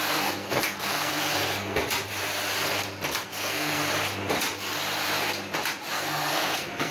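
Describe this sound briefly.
Passap E6000 knitting machine's lock driven back and forth across the needle beds by a freshly serviced Electra 3000A motor. A steady rasping whir runs throughout, broken by short regular pauses, with a low hum that comes and goes in step.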